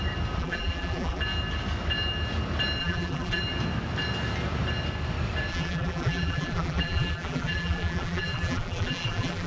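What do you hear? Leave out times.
Loram rail grinder running on the track: its diesel-machinery sound slowly fades as it moves off.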